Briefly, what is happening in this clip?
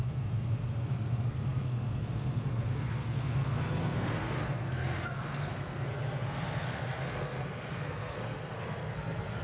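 A field of dirt modified race cars running together on the track, the loud, steady drone of many V8 engines under power.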